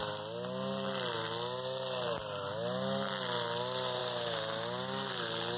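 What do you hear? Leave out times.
Brushcutter with a nylon line head running at high revs, cutting through tall, thick grass.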